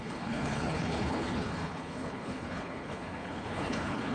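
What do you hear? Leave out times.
City street traffic.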